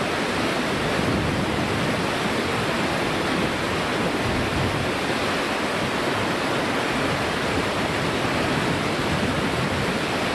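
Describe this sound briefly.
River in flood: a steady rush of fast, churning water.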